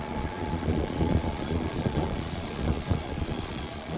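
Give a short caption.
Lisbon 28E vintage tram running on its rails, heard from inside the car: a continuous rumble full of uneven knocks and rattles from the wheels and car body.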